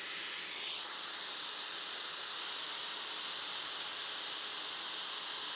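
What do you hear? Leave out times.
Electric angle grinder running on mains power.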